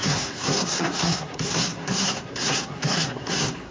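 Grill brush scrubbing a kamado's metal cooking grate back and forth, a rhythmic scrape at about three strokes a second, cleaning the heated grate.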